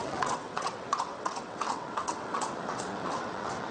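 Hooves of a ridden horse walking on an asphalt street: an even clip-clop, about three clacks a second, over steady background noise.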